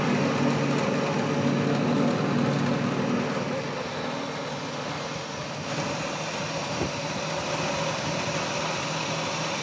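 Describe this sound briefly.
Hammer mill pulverizer running steadily while grinding drumstick (moringa) leaves into fine powder: a continuous machine hum under a dense rushing noise.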